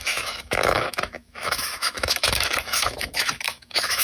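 Sheets of cardstock in a paper pad being turned over and handled by hand: irregular rustling swishes of paper with many small sharp clicks and taps.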